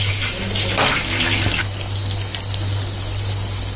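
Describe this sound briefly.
Chicken pieces deep-frying in hot oil in an iron kadai, giving a steady sizzle, with a low hum under it for most of the time.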